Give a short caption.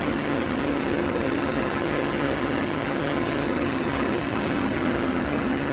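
TYM T574 tractor's diesel engine running steadily under load while its front-end loader works in a flowing creek, with the rush of the water underneath.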